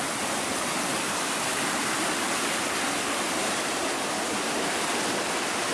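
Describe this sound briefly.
Brown floodwater rushing down a swollen creek in a steady, unbroken rush, with white water churning through the trees.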